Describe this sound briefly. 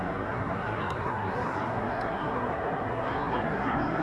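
Boeing 777 twin-engine jetliner on final approach with its gear down, its engine noise a steady rumble slowly growing louder as it nears.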